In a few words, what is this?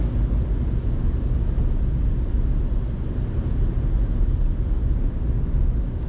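dam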